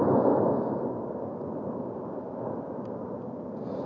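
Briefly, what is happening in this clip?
La Palma volcano's vent erupting: a continuous rumbling noise of lava spattering and gas jetting.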